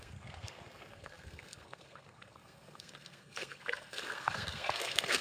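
Grass and brush rustling and scraping against a body pushing through it, with low footfall thumps. The rustling grows loudest in the last two seconds.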